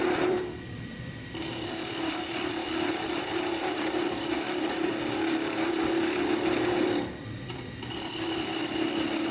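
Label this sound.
wood lathe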